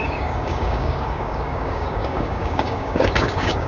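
Steady low background rumble, with a few faint knocks near the end.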